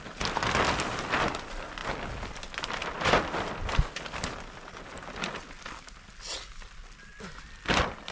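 Thin plastic sheeting crackling and rustling as it is pulled and tucked by hand, in several swells, with a dull thud about four seconds in.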